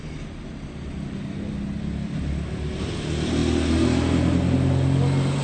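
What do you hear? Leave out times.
Street traffic.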